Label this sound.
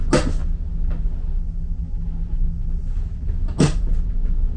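seat hinge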